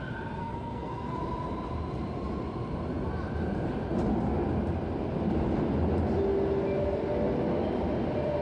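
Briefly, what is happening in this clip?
Inside the carriage of an Alstom Metropolis C751C metro train pulling away and accelerating: the traction motors whine in several tones that climb steadily in pitch. Under the whine.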